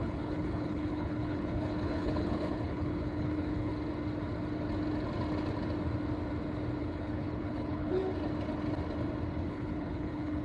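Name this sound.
diesel locomotive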